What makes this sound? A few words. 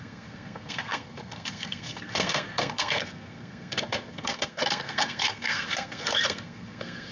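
remote control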